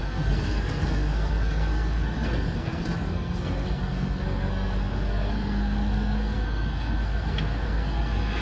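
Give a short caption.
Optare Solo SR single-deck bus heard from on board.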